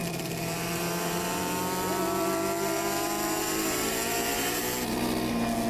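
Engine of a 350cc classic racing motorcycle heard from on board at speed, its pitch climbing steadily as it accelerates. About five seconds in, the pitch dips briefly and then climbs again. The recording crackles, which the uploader puts down to moisture in the camera.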